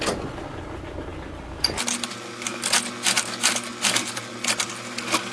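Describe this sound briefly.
Industrial leather sewing machine stitching through thick vegetable-tanned leather: a steady hum with irregular clicks and short clattering runs as the needle drives stitches.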